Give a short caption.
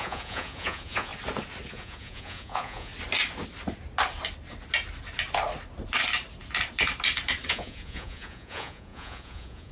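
A cloth rubbing over a shotgun's wooden stock and metal receiver: faint, irregular wiping strokes, with a few light knocks and clicks as the gun is handled.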